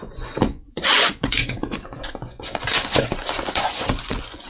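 A trading-card box's packaging being torn and opened by hand. A tearing hiss comes about half a second in, then a run of crinkling and sharp crackles as the wrapping and cardboard are handled.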